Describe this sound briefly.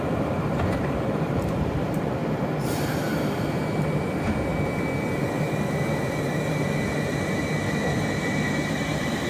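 A JR East 701 series electric train pulling away from the platform, its wheel and running noise fading steadily as it draws off.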